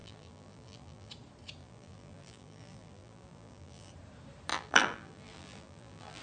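Carving knife paring shavings from a pine dowel: faint light cuts at first, then a sharp louder cut about four and a half seconds in and another longer scraping stroke about a second and a half later.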